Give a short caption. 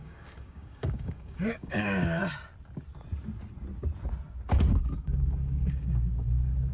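A few clicks and rustles.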